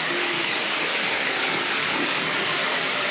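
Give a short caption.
Steady rush of water running into a bathtub.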